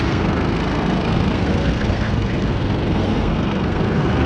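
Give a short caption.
Go-kart's small petrol engine running loud and continuous under the driver as the kart laps the track, its pitch rising and falling.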